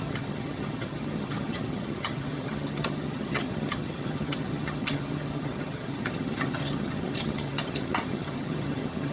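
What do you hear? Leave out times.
Irregular small clicks and taps of a screwdriver working the mounting screws of a receiver's output transistors against the heatsink, over a steady low hum.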